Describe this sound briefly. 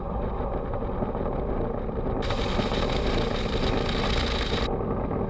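Walter turboprop engine and propeller of a Thunder Mustang running at takeoff power, heard from on board through the takeoff roll and climb-out. The steady engine noise holds a low hum throughout, while its brightness jumps abruptly up and down several times.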